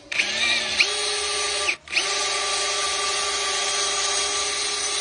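Electric drill boring into a cracked aluminium alloy wheel rim. The motor spins up about a third of a second in, stops briefly just before two seconds, then restarts and runs steadily at a constant pitch.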